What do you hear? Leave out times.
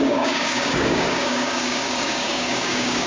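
Commercial toilet with a chrome flushometer valve flushing.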